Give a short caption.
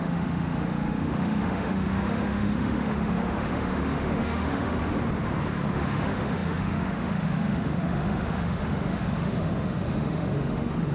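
Go-kart engine running hard, heard from on board the kart, its pitch rising and falling as the throttle opens and closes through the corners.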